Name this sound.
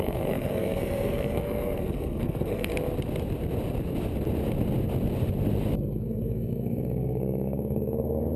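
car exhaust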